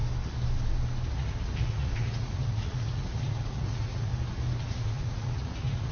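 Steady rain-like hiss with scattered faint ticks, over a low hum that pulses about twice a second.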